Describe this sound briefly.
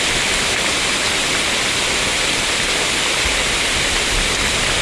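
Steady rain falling in a thunderstorm.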